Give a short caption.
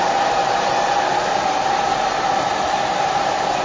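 Pet grooming blower forcing a strong stream of air over a dog's coat, the rushing air rising and falling as the nozzle moves.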